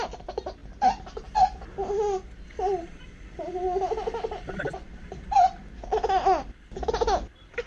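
Laughter: repeated high-pitched peals of laughing in short bursts, with a low rumble beneath.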